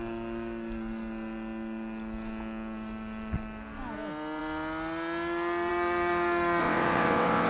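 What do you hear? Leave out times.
DLE 20 RA 20cc single-cylinder two-stroke gasoline engine of a model Zero flying two passes.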